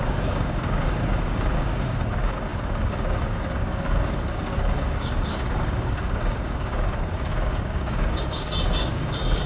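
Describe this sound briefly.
Motor vehicle engine running with road noise.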